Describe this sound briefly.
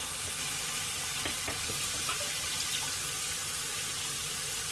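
Kitchen tap running steadily into a stainless-steel strainer of whelks in the sink, a constant splashing hiss.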